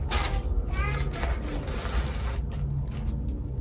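Tissue paper rustling and crinkling in irregular handfuls as a pair of sandals is unwrapped from a shoebox. A faint voice is heard briefly in the background.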